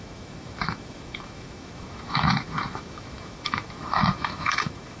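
A handful of short, irregular knocks and clicks with quiet between them, coming thicker and louder near the end.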